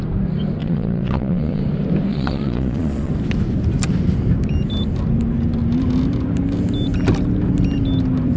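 Boat motor running: a low steady hum, with a whining tone that steps up and down in pitch over the second half, loudest near the end.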